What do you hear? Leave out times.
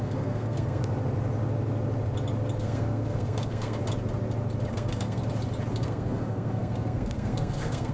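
Diesel engine of a KL-JP252NAN (Nissan Diesel JP) non-step city bus running under way, heard from inside, with a steady low drone.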